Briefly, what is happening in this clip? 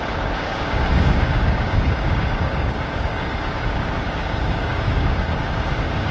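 Norfolk & Western Class A No. 1218, a 2-6-6-4 articulated steam locomotive, standing with a steady hiss of steam over an uneven low rumble.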